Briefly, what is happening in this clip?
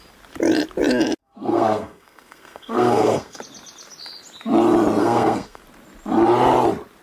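Animal calls and grunts.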